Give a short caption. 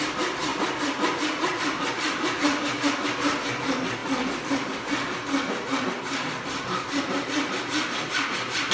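Oak wood being sawn, a steady, noisy cutting sound.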